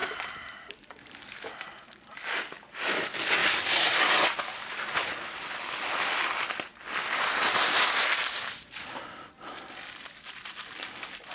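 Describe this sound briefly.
Silver plastic packing wrap crinkling and crackling as it is unwrapped by hand from a telescope's carry handle.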